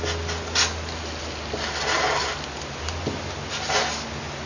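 Sharpie permanent marker writing on paper: a run of short, scratchy strokes as the last letters of a word go down, then further strokes as an infinity symbol is drawn.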